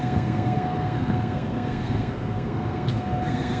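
Steady low hum and hiss of background room noise, with a faint steady high whine running through it.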